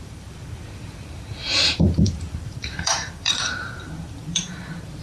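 A spoon scooping filling out of a glass bowl: a soft scrape about one and a half seconds in, then several sharp clicks of the spoon against the glass.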